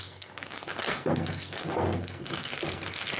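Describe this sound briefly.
Plastic anti-static bags crinkling as 3.5-inch hard drives are unwrapped by hand.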